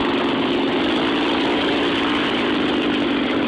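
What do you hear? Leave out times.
32cc McCulloch two-stroke engine running loudly through a high-flow muffler while spinning a 16x8 propeller.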